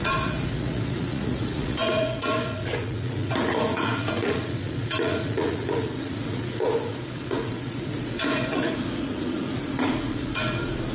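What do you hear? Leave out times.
Sliced onions and garlic sizzling in oil in an aluminium pot while a metal spoon stirs them, scraping and clinking against the pot.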